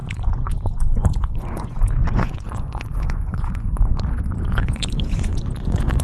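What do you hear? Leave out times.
Ear-cleaning ASMR on a binaural microphone: close-up, continuous crackling, scratching and rubbing in the microphone's ear, working deeper into the ear canal.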